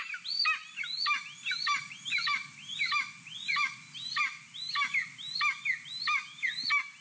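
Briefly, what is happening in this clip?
Young golden eagle begging for food at the nest.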